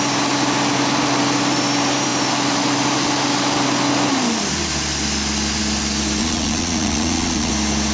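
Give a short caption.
Crawler-mounted quarry rock drill running loud and steady while drilling a blast hole.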